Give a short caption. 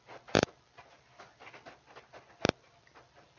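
Smartphone handled close to a clip-on microphone.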